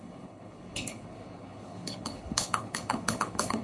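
A metal spoon stirring a milkshake in a glass mug: one scrape about a second in, then quick repeated clinks against the glass, about five or six a second, from about two seconds in.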